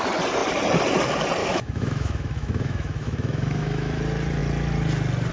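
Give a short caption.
River water rushing and splashing around a person wading.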